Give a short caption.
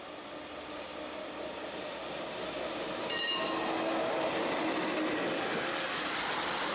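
Gotha T2-62 two-axle tram running toward and past on wet rails, its motors and wheels growing louder as it approaches and loudest as it passes.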